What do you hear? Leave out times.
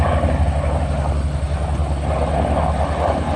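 RNZAF military helicopter in flight over the airfield: a steady rotor thrum and engine hum.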